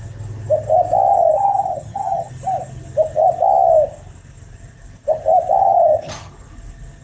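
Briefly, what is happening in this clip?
Spotted doves cooing.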